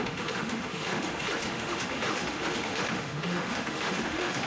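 Domestic sewing machine stitching a long straight seam, starting up at once and running at a steady speed with a fast, even clatter of needle strokes. It is topstitching close to the edge of an interfaced fabric belt.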